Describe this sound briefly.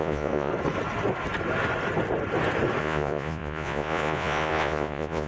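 Open jeep driving over a rough dirt trail: its engine running under heavy wind buffeting on the microphone.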